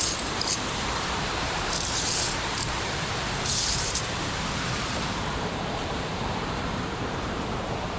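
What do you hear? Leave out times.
Steady, loud rushing of a gorge's mountain stream or waterfall.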